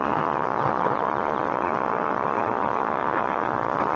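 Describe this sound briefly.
Steady outdoor rushing noise with birds calling over it.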